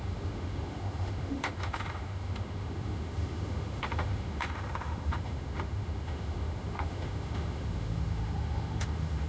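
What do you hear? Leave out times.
Scattered sharp clicks and taps, about eight of them, as hard pangie (kepayang) seed shells are handled, dropped into a plastic tub and a seed is set into a metal cracking tool, over a steady low hum.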